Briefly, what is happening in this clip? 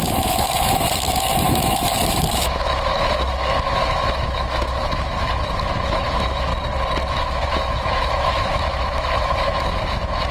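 Wind rushing over the microphone of an action camera on a recumbent trike moving fast on pavement, with a steady rolling hum.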